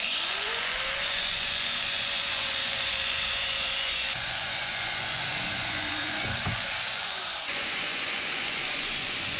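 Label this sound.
power tool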